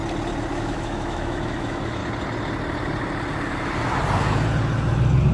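Steady engine and road noise from a Prevost tour coach driving away and from the idling car it is filmed from, with a brief hiss about four seconds in. Near the end a deeper engine sound grows louder as the car pulls off.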